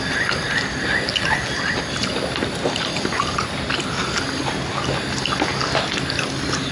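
A person eating: chewing with scattered short, sharp mouth clicks and smacks while picking through papaya salad with his fingers. A faint steady hum runs underneath, and a faint high tone is held for a couple of seconds early on.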